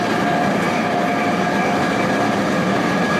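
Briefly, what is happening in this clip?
London Underground Jubilee line train (1996 Stock) heard from inside the carriage while running at speed.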